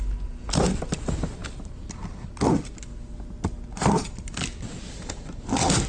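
Utility knife slitting the packing tape along the top of a cardboard box: four short slicing strokes spaced one and a half to two seconds apart, with light knocks and rustles from the cardboard being handled between them.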